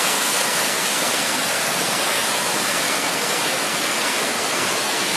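Steady rush of Rawana waterfall, water pouring down a cascade and over boulders under a roadside bridge.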